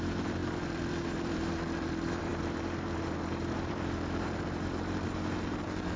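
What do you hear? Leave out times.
Dirt bike engine pulling away.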